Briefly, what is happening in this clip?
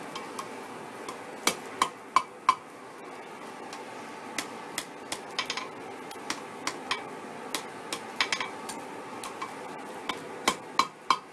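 Hand hammer forging a red-hot mild-steel chain link on an anvil, including over the horn.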